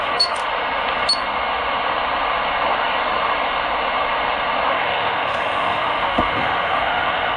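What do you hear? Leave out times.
Steady hiss of receiver and band noise from a Radio Shack HTX-10 10-meter transceiver's speaker in upper sideband, with no station heard as it is tuned down the band.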